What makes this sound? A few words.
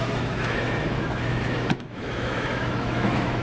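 footsteps on step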